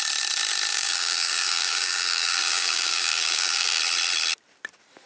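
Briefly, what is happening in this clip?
A rotary tool spinning freely with a steady whine.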